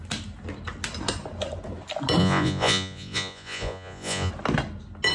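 Steamed lobster and crab shells being cracked and picked apart by hand: a run of irregular sharp cracks and clicks.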